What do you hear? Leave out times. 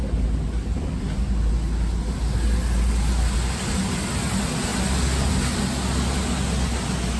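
Safari ride truck driving along a bumpy track: a steady low engine and road rumble under a rushing noise.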